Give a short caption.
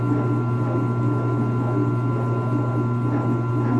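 Milling machine motor running steadily with a hum and a high whine, as a 9/16-inch drill bit bores out the hole in a metal dimple washer.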